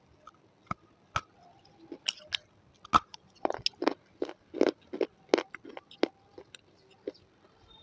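Close-miked crunching and chewing of a hard white slate pencil: sharp, dry crunches as the chunks are bitten and ground between the teeth. They come a few a second, thickest in the middle, and thin out toward the end.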